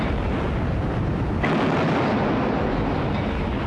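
Heavy naval gunfire and explosions: a dense, continuous rumble, with a fresh blast breaking in about one and a half seconds in.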